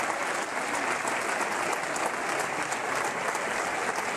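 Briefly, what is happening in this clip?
Large theatre audience applauding, dense sustained clapping without a break.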